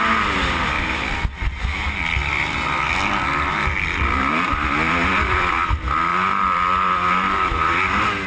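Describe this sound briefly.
Dirt bike engine under hard acceleration, heard from on the bike: the pitch climbs, drops at a gear change or throttle chop, and climbs again, over and over.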